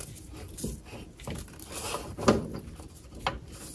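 Light scattered clicks and scraping of a metal retainer nut tool and bearing retainer being turned by hand onto the threads inside a Mercruiser outdrive lower unit, the clearest tap about two seconds in.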